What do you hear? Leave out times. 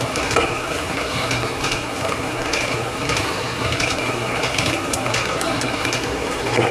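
Reel-to-reel tape deck transport running with a steady mechanical hum and whir while the mechanism is tested after reassembly.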